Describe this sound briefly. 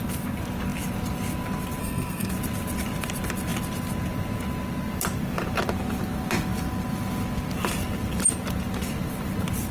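Hand screwdriver backing fixing screws out of a steel ATM chassis rail: faint, irregular clicking and scraping of the driver on the screws and sheet metal.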